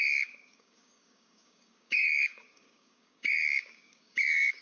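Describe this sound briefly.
Wooden tinamou call (pio) blown to imitate the tataupa tinamou (lambu pé-roxo).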